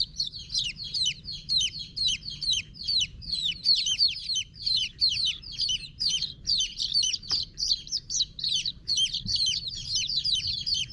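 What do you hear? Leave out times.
A group of baby chicks peeping without pause.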